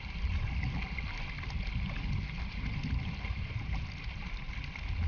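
Water washing and splashing along a racing canoe under way, with a low rumble of wind and water on the boat-mounted camera's microphone.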